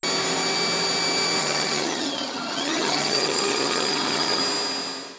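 Upright vacuum cleaner motor starting suddenly with a loud whine and running steadily. About one and a half seconds in, its pitch sags for a moment and winds back up as its power switches over from the wall to an inverter running off a 12-volt battery. The sound cuts off near the end.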